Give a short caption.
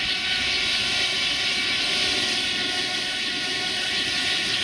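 Small quadcopter drone's propellers whirring: a steady high whine of several even tones over a hiss, holding level throughout.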